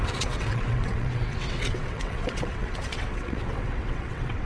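Steady low rumble inside a car cabin, with scattered small clicks and smacks of people chewing food.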